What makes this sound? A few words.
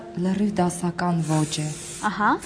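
hairspray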